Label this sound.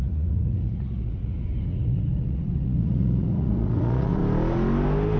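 car engine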